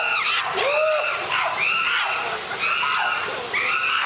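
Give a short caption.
Chimpanzees screaming in a fight.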